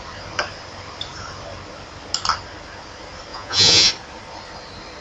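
Computer keyboard keys clicking as a few letters are typed: a handful of faint, separate clicks. About four seconds in there is a short hiss of noise, the loudest sound.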